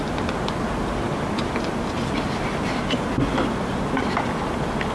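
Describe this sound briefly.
Carving tools working a wooden skull: scattered light ticks and scrapes on the wood.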